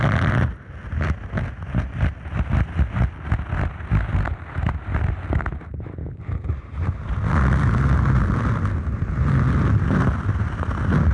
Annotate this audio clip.
Sound effects > Other
I used the Jez Riley French 'Ecoutic' contact microphone with probe to record the probe moving along the outside of an orange.
Contact, friction, Mic, movement, Scratch, scrathing